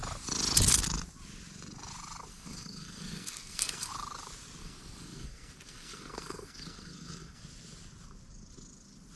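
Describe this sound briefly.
An orange-and-white stray cat purring steadily, close to the microphone, while it is stroked and rubs against the person.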